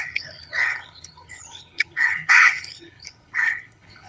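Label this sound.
crow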